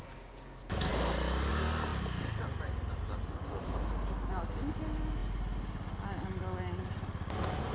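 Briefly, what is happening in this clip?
Small motor scooter's engine running as the scooter is ridden off, with wind buffeting the camera microphone.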